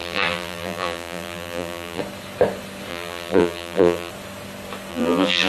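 Small knife cutting down through layered phyllo pastry in a metal baking pan: about eight sharp, irregular ticks and crackles as the blade goes through the sheets, the loudest two a little past halfway.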